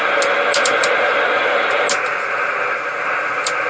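CPI CP300 CB radio receiving only hiss-like band static through its speaker, with no station coming through, while a series of sharp clicks from its channel selector knob being turned sounds several times in the first second and twice more later.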